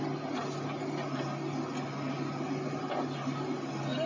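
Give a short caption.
Diesel engine running steadily under the work of a JCB 3DX backhoe loader.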